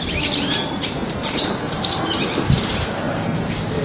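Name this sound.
bird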